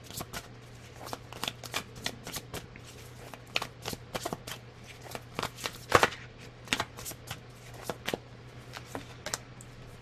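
Deck of oracle cards being shuffled by hand: a long run of irregular card-on-card flicks and snaps, the loudest about six seconds in.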